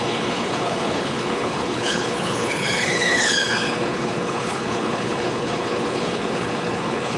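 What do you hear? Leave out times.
Inside a JR Kyushu 415 series 500-subseries electric train running on the line: a steady rumble of motors and wheels on the rails with a low hum.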